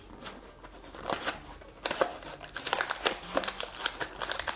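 A small cardboard blind box being opened by hand: paperboard crackles and clicks as the flap is worked open and the contents are pulled out, with crinkling of the packaging. It is fairly quiet for the first second and busier after that.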